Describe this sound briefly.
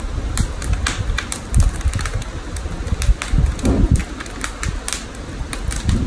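Wood fire crackling and popping inside the stoking ports of a wood-fired climbing kiln (noborigama): dense, irregular sharp cracks.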